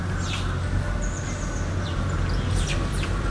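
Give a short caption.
Small birds chirping: several short, high, falling chirps and a brief trill, over a low steady rumble.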